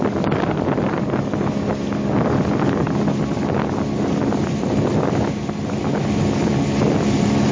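Yamaha 9.9 GMHS two-cylinder two-stroke outboard motor running steadily at speed, pushing a heavily loaded inflatable boat near the end of its break-in, with wind noise on the microphone.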